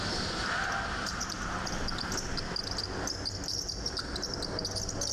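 Go-kart tyres chirping and squealing in quick, irregular high-pitched bursts as the kart slides through tight corners on the slick indoor floor, over the kart's steady running noise.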